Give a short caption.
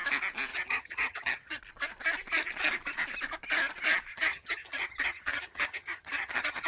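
A brood of ducklings peeping continuously, many rapid high peeps overlapping.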